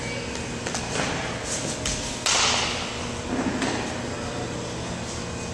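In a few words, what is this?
baseball bat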